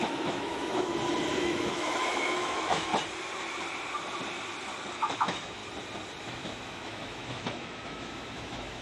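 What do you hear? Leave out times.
Meitetsu Seto Line red electric train running with wheel noise, its motor whine rising steadily in pitch as it accelerates.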